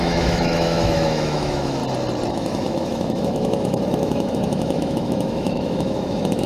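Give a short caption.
The single-cylinder 50cc two-stroke engine of a 1985 Puch Maxi moped running under the rider.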